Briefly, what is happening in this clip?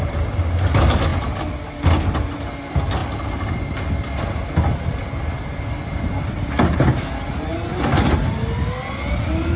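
Peterbilt 520 garbage truck with a McNeilus ZR automated side-loader body at work. The diesel revs up and down as the hydraulic arm runs, and a run of sharp knocks and bangs comes as a cart is lifted and emptied, with air-brake hisses.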